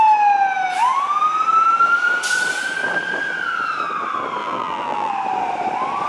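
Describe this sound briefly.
Siren of a 1997 Pierce Quantum fire engine responding.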